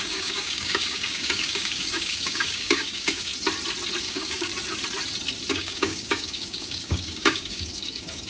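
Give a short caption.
Minced garlic sizzling in hot oil in a steel wok, with a steady hiss. It is stirred with a metal spatula that scrapes and clicks against the pan now and then.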